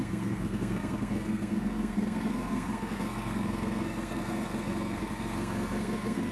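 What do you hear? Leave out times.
Stomp 140cc pit bike's single-cylinder four-stroke engine idling.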